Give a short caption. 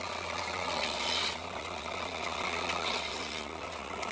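Motor-driven polishing wheel running with a steady low hum, a balisong handle pressed against it so the buffing noise varies in strength.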